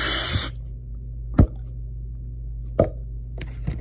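A loud rasping hiss for the vacuum bag's 'RRRRRIP!' tearing, cut off abruptly under a second in. Two sharp taps follow about a second and a half apart, then a few faint ticks.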